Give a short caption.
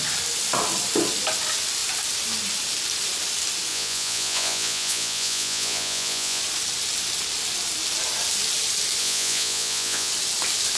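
Meat sizzling on a tabletop grill pan, a steady frying hiss.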